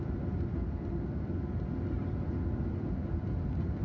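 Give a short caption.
Airbus A220-100's Pratt & Whitney PW1500G geared turbofans at takeoff power, heard inside the cabin behind the wing.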